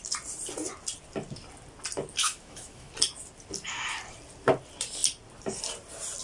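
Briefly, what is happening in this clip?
People eating rice at close range: wet chewing and lip-smacking sounds, with occasional clicks and scrapes of a spoon on a plate, coming irregularly.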